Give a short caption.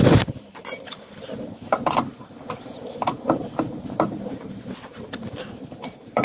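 Sharp metallic clinks and knocks, in irregular clusters, from a four-way cross lug wrench being fitted onto and worked against the lug nuts of a steel wheel to loosen them.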